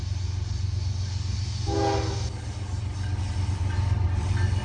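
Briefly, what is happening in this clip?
CSX freight train passing.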